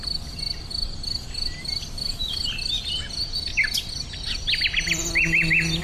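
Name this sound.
insects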